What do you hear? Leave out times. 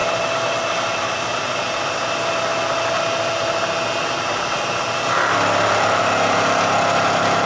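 CNC milling machine cutting metal at 2,000 RPM, its spindle motor running at about full load.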